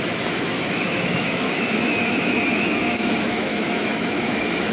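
Automatic tunnel car wash heard from inside the car: a steady rumble of the wash machinery and brushes working over the car. About three seconds in, a high pulsing hiss of water spray on the car begins.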